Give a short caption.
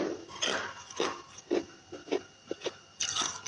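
Crisp crunching and crackling as freezer frost is bitten and chewed, in separate sharp crunches with short pauses.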